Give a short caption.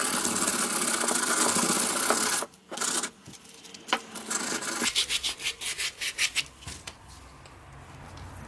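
Sandpaper rubbing back and forth on the wooden handle of a hand drill's crank, a dense scratchy sanding with a few brief pauses.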